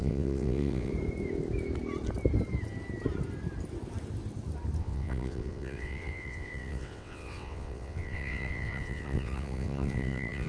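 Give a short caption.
Outdoor walking ambience.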